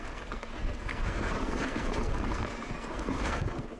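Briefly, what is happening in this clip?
Mountain bike rolling along a dirt and rock singletrack: tyres crunching over loose grit, with many small clicks and rattles from the bike.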